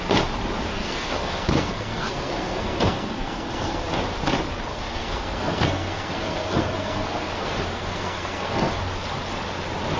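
A powerboat running through choppy inlet water: a steady low engine hum under wind and water noise, with a series of sharp knocks about every second and a half, loudest in the first three seconds.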